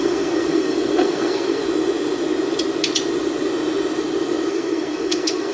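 Industrial overlock sewing machine's motor still running on after being switched off, a steady hum while it slowly powers down. A few faint short clicks about halfway through and near the end.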